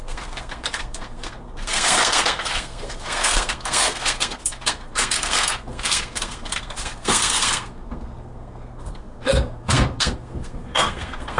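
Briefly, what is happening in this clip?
Kitchen clatter of utensils and cookware.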